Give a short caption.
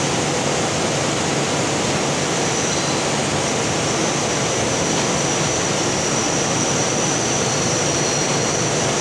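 Steady, even mechanical noise with a faint constant hum running underneath.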